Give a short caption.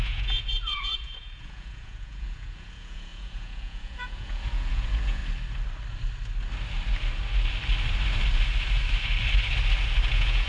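Wind rush and engine rumble from a Kuba Superlight 200 cruiser motorcycle under way, picked up by a helmet-mounted camera.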